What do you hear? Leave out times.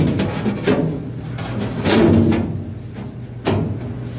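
A thin sheet-metal transmission tunnel panel being handled and pressed into place against the floor: about half a dozen scattered clunks and scrapes of metal on metal, with a faint low steady hum underneath.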